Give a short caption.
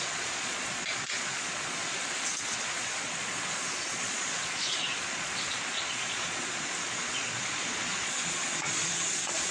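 Whole spices frying in hot oil in an aluminium pressure cooker.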